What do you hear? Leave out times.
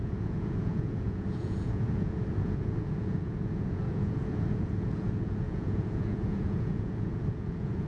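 Steady cabin noise of a Boeing 787-9 in flight, heard from a window seat: the even rush of airflow and jet engines, with a steady drone just under 500 Hz.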